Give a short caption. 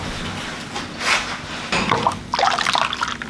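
Mint-coriander paste splashed into a glass bowl of spiced pani puri water and stirred with a steel ladle: sloshing and trickling liquid.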